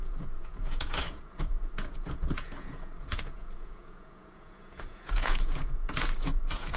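Thick slime packed with foam beads, kneaded and squeezed by hand: irregular crackling, dying down briefly a little past the middle while the slime is stretched, then dense again near the end.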